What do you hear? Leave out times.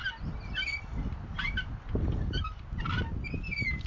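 Hand lever water pump being worked.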